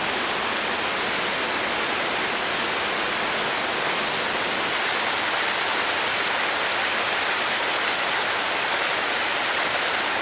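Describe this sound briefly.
Steady rush of flowing water from a mountain stream.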